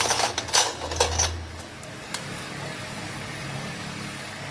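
Oily steel bolts and small hydraulic-assembly parts clinking and sloshing in a metal basin of dark liquid as hands scoop and scrub them. This is a flurry of rattles over the first two seconds, then a steady low hum underneath.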